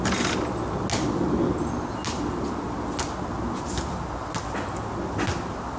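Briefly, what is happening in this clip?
A basketball swishing through the net.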